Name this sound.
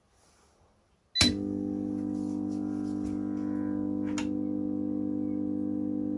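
transformer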